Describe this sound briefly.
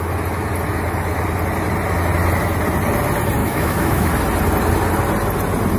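Diesel engine of a Mercedes-Benz logging truck running steadily as it drives slowly on a snowy road, with a deep low hum.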